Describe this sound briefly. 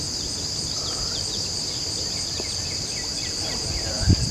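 Steady high-pitched insect chorus, with a few small chirps over it. Two sharp low thumps stand out.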